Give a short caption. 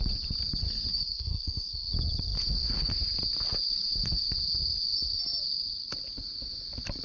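Crickets chirring in a steady, high, unbroken trill.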